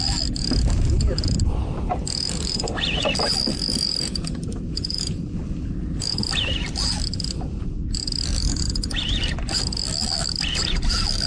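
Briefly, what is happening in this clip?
Steady, high-pitched chirring of crickets.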